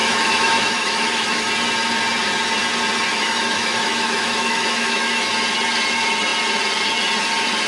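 Small workshop machine tool running steadily: an even whir with several held tones and no change in speed.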